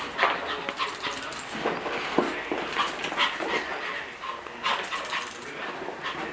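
A small dog making short, irregular whimpering sounds while play-fighting with a cat, with quick scuffling noises.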